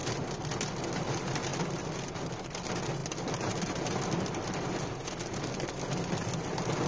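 Rain and hail hitting a car's roof and windshield, heard from inside the car: a dense, steady patter full of sharp little ticks, over a low hum.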